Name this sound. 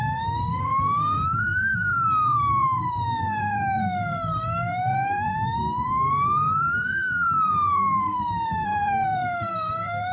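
siren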